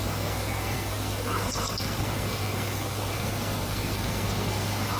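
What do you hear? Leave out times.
Songbirds chirping.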